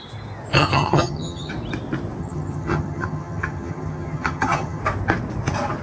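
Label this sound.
frying pan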